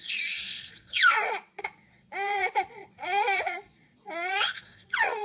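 Baby laughing and squealing in a string of high-pitched vocal bursts, with a loud falling squeal about a second in, followed by four shorter rising-and-falling calls.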